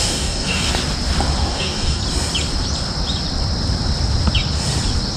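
Short, high, falling bird chirps repeating every half second or so, over a steady thin high-pitched tone and a low rumble of wind on the microphone.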